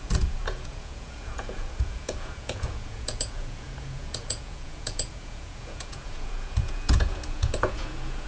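Irregular clicks of a computer mouse and keyboard, a few a second, over a faint low hum. There is one heavier knock about three-quarters of the way through.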